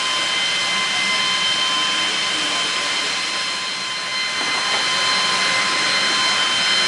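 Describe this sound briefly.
Jet aircraft turbine running steadily: a high whine of several steady tones over a hiss, with little low rumble.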